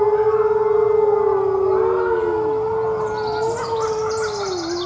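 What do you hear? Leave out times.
Red wolves howling.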